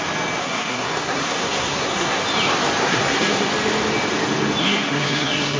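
Steady background rumble of vehicle traffic, with a lower engine hum coming in about halfway through. Three short bird chirps sliding downward in pitch, one around the middle and two close together near the end.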